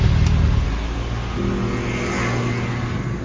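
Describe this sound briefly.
Car engine running and accelerating, its pitch swelling up and down.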